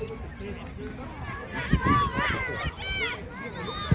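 Children's voices shouting and calling out on a football pitch, growing louder from about two seconds in, over a steady outdoor background, with a single thump about two seconds in.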